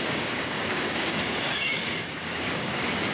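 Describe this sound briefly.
Container wagons of a freight train rolling past on a curve: a steady rumble of steel wheels on the rails, with short high-pitched wheel squeals that come and go.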